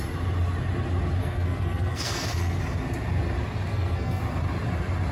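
Double-stack intermodal freight train rolling past, its container well cars giving a steady low rumble of wheels on the rails, with a brief hiss about two seconds in.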